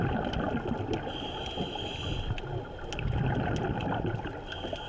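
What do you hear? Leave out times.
Scuba regulator breathing heard underwater: a short hiss on each inhale.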